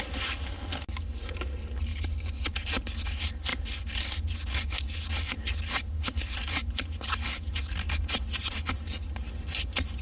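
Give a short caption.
Knife blade shaving thin curls off a wooden stick to make a feather stick: a run of short, irregular scraping strokes, each ending in a small crisp click.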